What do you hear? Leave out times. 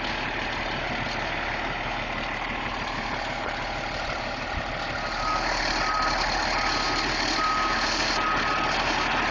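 Pierce fire engine's diesel engine idling steadily.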